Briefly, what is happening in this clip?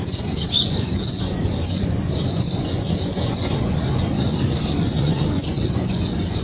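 Many small birds chirping continuously in rapid, overlapping short high notes, over a steady low background rumble.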